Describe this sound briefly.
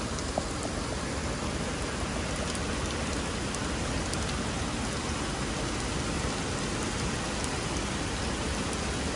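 Heavy rain pouring steadily, an even hiss.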